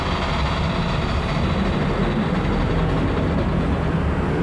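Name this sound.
machinery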